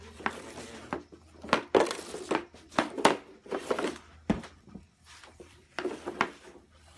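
Hockey stick blade and pucks clacking and scraping on a tile patio: a run of sharp, irregular knocks, some with a short ring.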